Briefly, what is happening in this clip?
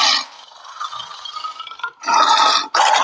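White tiger snarling in five short, harsh bursts.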